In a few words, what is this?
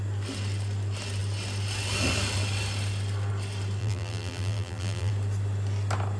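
sewing machine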